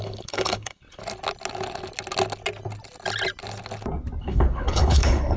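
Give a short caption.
Light clicks, taps and rustling of an automatic cat feeder's plastic housing being handled and fitted back together.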